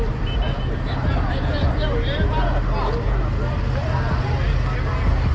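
A car engine idling with a steady low rumble, while people talk in the background.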